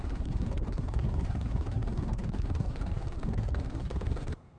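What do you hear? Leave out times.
Helicopter rotor and engine noise, loud and dense with a rapid pulsing beat.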